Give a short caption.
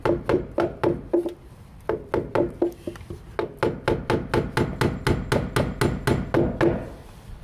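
Hammer blows driving fasteners into the wooden rafter blocking.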